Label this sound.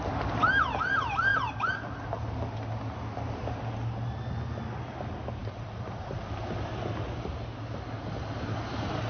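police siren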